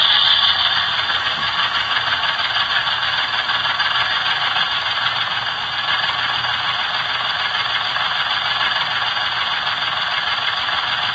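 The sound decoder of an HO scale Union Pacific 7400 diesel locomotive model, playing a diesel engine idling, faint and steady. A hiss is heard at first and fades about half a second in.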